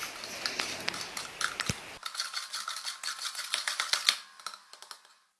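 Metal spoon stirring a runny cocoa, sugar, milk and oil mixture in a plastic jug: faint, irregular scraping and light clicks against the jug. The sound thins out after about two seconds and cuts to silence near the end.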